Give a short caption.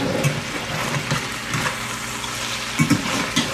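Fish and greens sizzling in a lidded cast iron skillet, a steady frying hiss with a little moisture from hard cider in the pan.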